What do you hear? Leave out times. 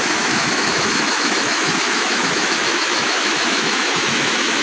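Steady rushing of a fast river or stream, a dense even hiss of flowing water.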